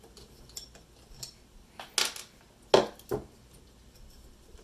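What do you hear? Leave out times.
Scattered clicks and clacks of hands handling a car alternator's plastic and metal rear parts at the rectifier and regulator.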